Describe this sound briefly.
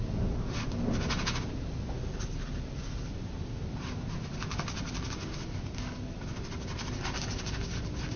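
Paintbrush scratching across a painted panel in short runs of quick strokes, soft and dry-sounding, over quiet room tone.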